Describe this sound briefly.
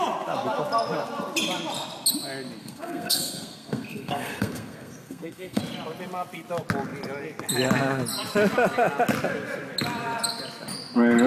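A basketball bouncing on a hardwood gym floor, a scattering of sharp, irregular thuds, with people talking.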